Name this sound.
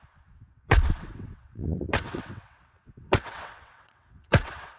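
pistol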